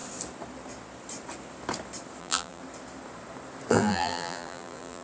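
Hands working a red rim saver onto a Onewheel wheel: a few small sharp clicks and taps, then a louder, longer rub about four seconds in that fades away.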